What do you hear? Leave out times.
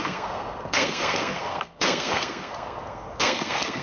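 Norinco SKS semi-automatic rifle in 7.62×39 fired shot after shot, each report trailing off in a long echo.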